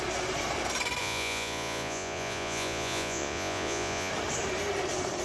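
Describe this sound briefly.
Metal lathe running, its chuck spinning a stack of steel sprocket blanks: a loud, steady mechanical noise with a few faint high tones running through it.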